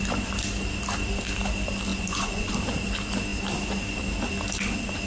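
Soft eating sounds of durian: scattered small clicks and smacks as fingers pull the soft flesh and she chews, over a steady faint background hum with a thin high whine.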